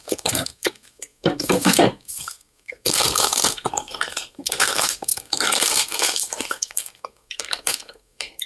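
A plastic candy bag crinkling and tearing as it is slit open and handled, loudest in a long stretch through the middle, with chewing of a tough gummy candy mixed in.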